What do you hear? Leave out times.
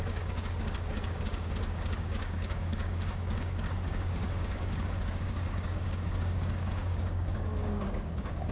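Belt-driven threshing machine running at speed while bundles of oats are fed into it: a steady low drone with a fast, even mechanical clatter.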